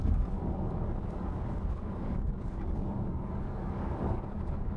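Steady low road rumble and wind noise inside the cabin of a CUPRA Born E-Boost, a fully electric car, while it drives, with no engine sound.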